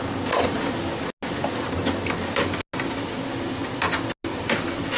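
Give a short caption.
Scattered light clicks and scuffs, irregular taps, from a hamster handling a bone-shaped biscuit as it moves across a wooden floor and in and out of a cardboard box, over a steady faint hiss.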